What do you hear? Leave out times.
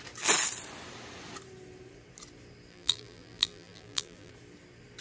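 A garden hose and its pistol-grip spray nozzle being handled.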